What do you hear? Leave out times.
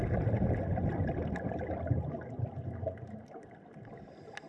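Underwater breathing of a scuba diver.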